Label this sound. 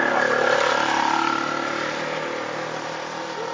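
motorcycle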